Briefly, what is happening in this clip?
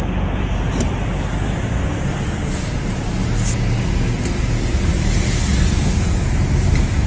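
Car running at low speed, heard from inside the cabin as a steady low engine-and-road rumble.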